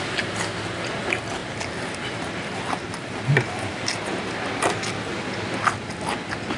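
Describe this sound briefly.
A man eating with chopsticks: chewing and biting, with scattered light clicks of the chopsticks against plates over a steady background hiss.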